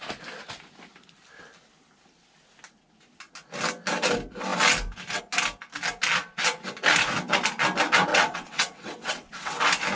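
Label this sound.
rubbing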